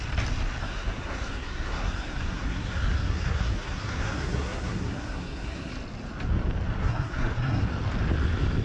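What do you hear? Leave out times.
Wind buffeting the microphone of a mountain bike's on-board camera at speed, a heavy low rumble with the hiss of tyres rolling over dirt and gravel trail.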